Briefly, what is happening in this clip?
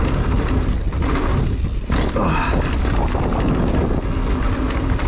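Wind rushing over the microphone of a camera on a mountain bike ridden fast down a dirt trail, with the rattle of the bike over the ground and a couple of sharp knocks.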